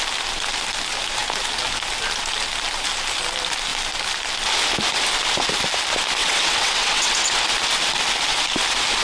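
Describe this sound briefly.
Steady rain, with many separate drops striking close by.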